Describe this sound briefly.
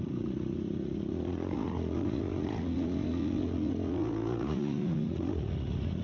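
Yamaha YFZ450 quad's single-cylinder four-stroke engine running close to the microphone, mostly at a steady speed.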